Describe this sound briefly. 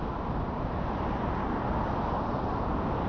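A car driving: steady road and engine noise that swells and eases a few times.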